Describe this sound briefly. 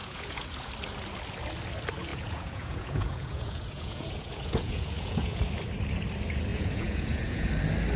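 Water from a tiered stone fountain splashing and trickling into its pool.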